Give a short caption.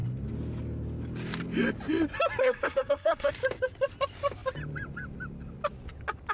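Toyota's engine revving as the vehicle pulls away.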